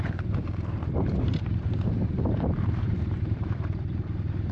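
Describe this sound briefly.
Strong wind buffeting the microphone: a steady low rumble with gusty rustling on top.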